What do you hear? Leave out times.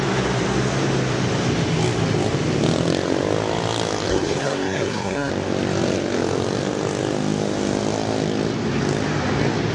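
Several youth racing quads (ATVs) running together at full race pace. The engines rev up and down over and over as the riders accelerate, shift and back off through the turns and jumps.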